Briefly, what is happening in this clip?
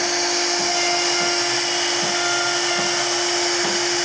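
CNC router's HSD spindle running at speed, its bit carving a relief pattern into a solid-wood door panel: a steady whine over a hiss of cutting.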